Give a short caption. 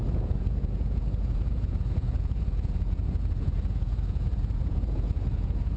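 Powerboat engine running steadily at slow harbour speed: an even, deep low rumble.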